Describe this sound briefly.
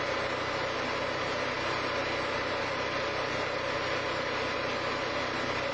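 Onan RV generator running steadily, with a faint steady whine over the engine noise.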